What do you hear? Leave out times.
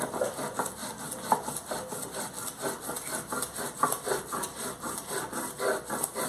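Stone metate and stone hand roller grinding green chiles, onion, garlic and hierba santa.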